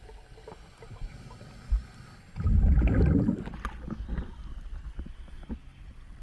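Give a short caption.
Water sloshing, gurgling and lapping around a camera at the sea surface beside a boat.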